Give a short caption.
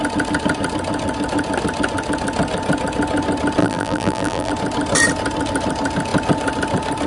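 Electric sewing machine stitching a seam through layered sweatshirt fleece.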